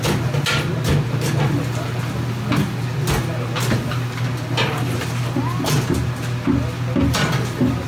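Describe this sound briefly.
A quiet lull with low background chatter, scattered sharp clicks and knocks, and a steady low hum underneath.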